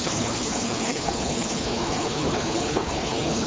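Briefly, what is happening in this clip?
Hydraulic plastic injection molding machine running: a steady pump hum and hiss.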